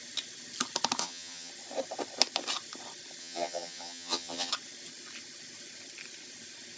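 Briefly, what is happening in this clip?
Knife cutting a green bell pepper on a plastic cutting board: faint slicing.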